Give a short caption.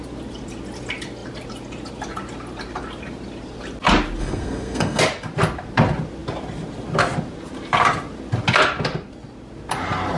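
Keurig single-serve coffee maker brewing.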